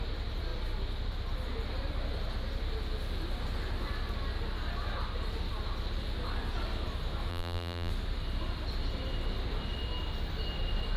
山外車站, Jinhu Township - At bus stop
At bus stop
金門縣 (Kinmen), 福建省, Mainland - Taiwan Border, 4 November 2014